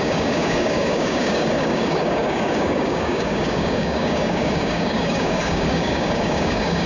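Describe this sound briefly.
Freight train of tank cars rolling past close by: a steady, loud rumble and clatter of steel wheels on the rails that does not let up.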